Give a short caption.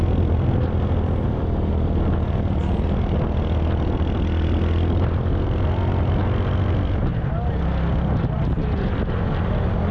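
Motorcycle engine running under way as the bike rides along, a steady low rumble whose note shifts slightly as it speeds up and slows, with wind and road noise.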